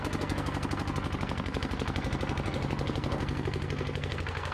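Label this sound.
diesel engine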